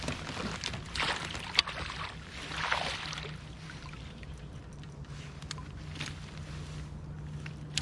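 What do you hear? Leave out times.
Water splashing and sloshing over a steady low hum, with a few sharp knocks.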